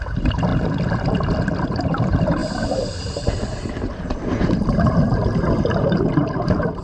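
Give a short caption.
Scuba regulator breathing heard underwater.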